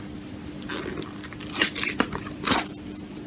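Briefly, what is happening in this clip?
Plastic blister packaging of a memory card being handled, cut and torn open.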